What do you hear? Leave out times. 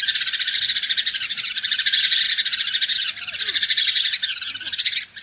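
A dense, continuous chorus of chirping birds.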